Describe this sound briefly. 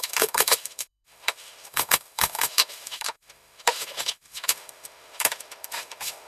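Light, scattered clicks and taps as small wooden blocks and square steel tubing are handled and set down on a board, coming in short clusters with quiet gaps between.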